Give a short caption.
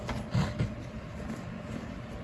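Guinea pig eating dry hay.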